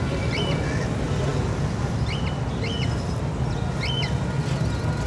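Caged cockatiels giving short whistled chirps, four in all, each a quick rise and fall in pitch, over a steady low rumble of traffic and market noise.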